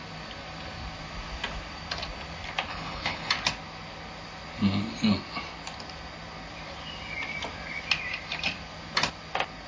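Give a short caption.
Keystrokes on a Commodore 64's mechanical keyboard: irregular clicking keypresses in short runs with pauses between, as a short BASIC program is typed in.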